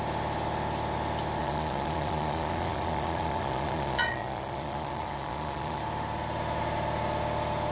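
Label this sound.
machine hum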